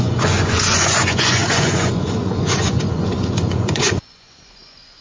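Origami paper being handled and folded: a dense rustling and scraping with crisp crackles, cutting off abruptly about four seconds in.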